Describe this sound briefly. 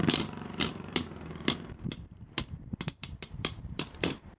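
Two plastic-generation Beyblade spinning tops, Dragoon G and Apollon, spinning against each other in opposite directions in a clear plastic stadium: a steady whir broken by many sharp clicks as they strike each other.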